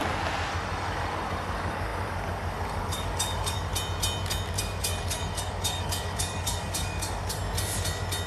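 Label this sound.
train horn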